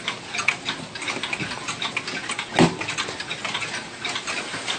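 Howard Miller 612-412 regulator wall clock ticking faintly and steadily from its Hermle 151-030 pendulum movement, with one sharper knock a little under three seconds in.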